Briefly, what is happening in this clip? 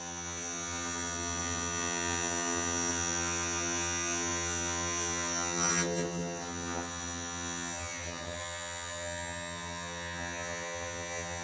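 Motor and propeller of a small radio-controlled airplane, heard from a camera mounted on the plane, with wind rushing over the microphone. The motor holds a steady high pitch.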